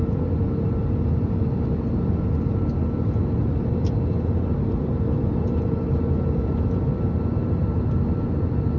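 Jet airliner cabin noise during descent: a steady low rush of engines and airflow with a few faint steady hums.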